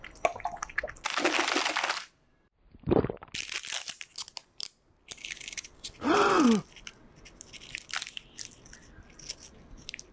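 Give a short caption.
Crinkling plastic treat wrappers being handled and torn open, with scattered short crunches and clicks.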